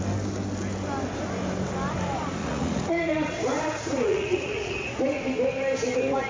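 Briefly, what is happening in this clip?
Indistinct crowd chatter from many voices.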